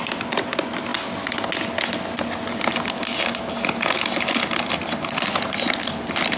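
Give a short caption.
Plastic snack packet crinkling as it is handled and opened by hand.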